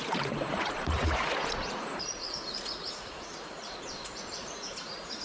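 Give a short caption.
Double-bladed kayak paddle dipping into river water.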